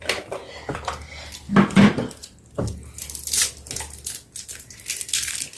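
Foil wrapper of a chocolate crinkling and tearing as it is unwrapped by hand, in short scattered rustles, with one louder thump about one and a half seconds in.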